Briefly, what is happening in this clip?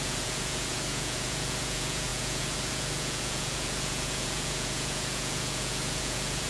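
Steady hiss with a low hum underneath and no other sound: the background noise of a silent old film transfer.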